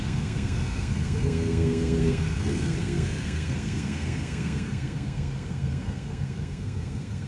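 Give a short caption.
Steady engine and road rumble heard from inside a moving car, with the hiss of tyres on a wet, rain-soaked road.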